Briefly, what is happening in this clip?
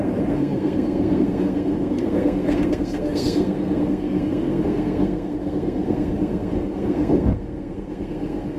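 Steady engine and tyre drone heard inside the cabin of a car driving at road speed, with faint voices now and then.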